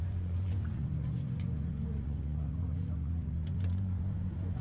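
A motor vehicle's engine running close by: a loud, steady low hum that shifts slightly in pitch.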